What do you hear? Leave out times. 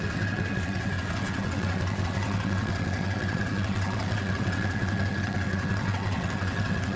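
SNSM lifeboat's diesel engine running at low speed close alongside: a steady low hum with a thin high whine held over it.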